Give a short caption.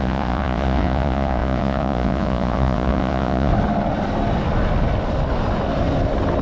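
RAF Puma helicopter running.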